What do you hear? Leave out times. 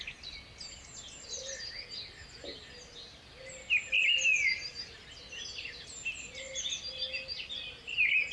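Birds singing.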